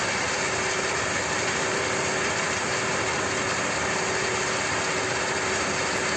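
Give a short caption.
Stone crushing plant running: jaw crusher, vibrating screen and conveyor belts making a loud, steady mechanical din with a constant hum.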